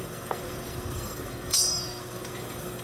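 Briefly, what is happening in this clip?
Allen wrench working a bolt on a steel balance-beam leg bracket.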